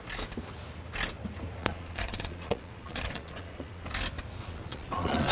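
Socket ratchet clicking in short strokes about once a second as the deck bolts at the railing post's base are loosened. About five seconds in, a cordless drill/driver starts running, the loudest sound, backing out the screws that hold the post to the handrail.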